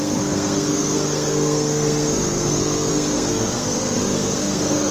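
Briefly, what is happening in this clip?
Grain-mill machinery running in a plant that looks like a rice mill: a steady mechanical hum made of several steady tones.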